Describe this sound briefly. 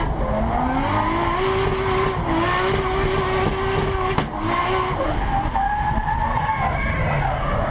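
800 hp Nissan S15 Silvia drift car heard from inside the cabin, its engine revving hard, the pitch climbing and dropping again and again as it is driven sideways. Tyres are skidding and squealing throughout.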